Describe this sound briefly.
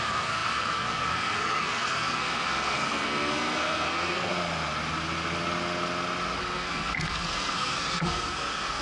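Steady rushing road and wind noise from a bicycle ride.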